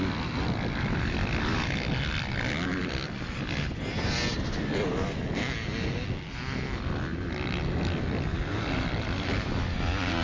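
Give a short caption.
Several motocross bike engines revving around a dirt track, their pitch rising and falling again and again as the riders accelerate, shift and back off over the jumps.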